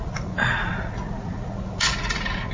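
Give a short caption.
Glass sauce bottle with a metal screw cap being handled and opened.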